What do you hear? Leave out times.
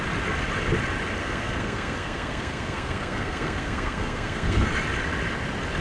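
Stream water rushing and splashing over a shallow riffle around a drifting kayak, steady throughout.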